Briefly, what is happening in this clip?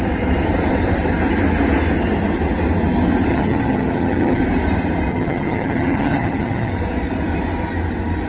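Double-stack container cars of a KCSM intermodal freight train rolling past a grade crossing: a steady noise of steel wheels on the rails, heaviest in the low end, with no break for the whole stretch.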